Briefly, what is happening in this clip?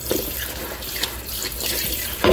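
Dishwashing in a stainless-steel sink full of suds: a tap runs steadily while rubber-gloved hands scrub a ceramic plate with a mesh scrubber.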